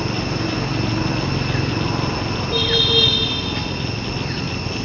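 Steady low rumble of a distant engine, with a steady high-pitched whine over it and a brief high squeal about three seconds in.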